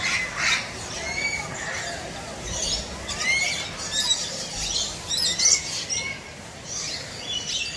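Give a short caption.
Many aviary birds calling together.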